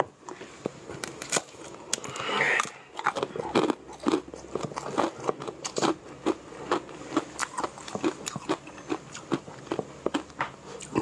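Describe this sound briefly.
Close-miked crunchy biting and chewing of small, hard, round food pieces.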